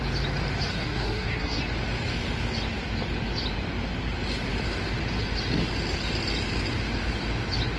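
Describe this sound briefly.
Steady loud rumbling background noise, like nearby traffic.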